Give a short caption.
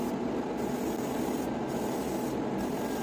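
Steady rush of air from a hobby spray booth's extractor fan, with an airbrush spraying paint onto a small model part.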